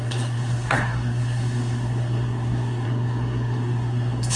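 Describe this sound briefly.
Single-lever bathroom sink faucet running briefly.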